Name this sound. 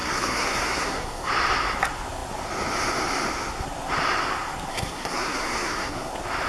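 breathing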